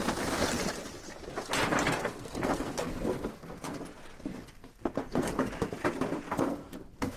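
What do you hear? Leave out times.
Rummaging through construction debris in a steel dumpster: boards, drywall, pipe and plastic sheeting scraping, rustling and clattering, with frequent sharp knocks.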